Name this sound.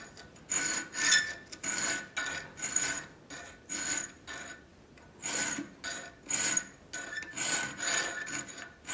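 hand file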